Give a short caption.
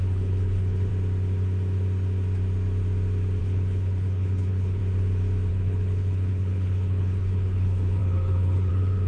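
Diesel farm machinery engine running steadily, heard from inside the cab.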